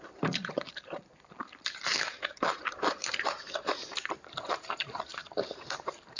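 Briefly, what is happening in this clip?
Close-miked eating: fingers mixing rice with curry and mouthfuls being chewed, in a run of irregular wet smacks, squelches and crunches, a few of them much louder.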